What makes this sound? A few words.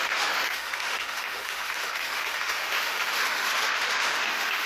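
audience applause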